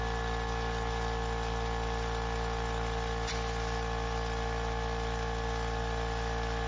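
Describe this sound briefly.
Air compressor running steadily, pumping air into a freshly plugged tire.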